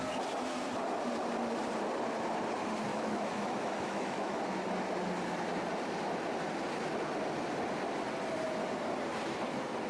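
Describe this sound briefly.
Berlin U-Bahn train running into an underground station: loud, steady rumble of wheels on the rails with whining tones that fall slowly in pitch as the train slows along the platform.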